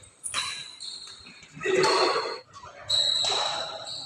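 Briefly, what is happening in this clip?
Badminton rally on an indoor court.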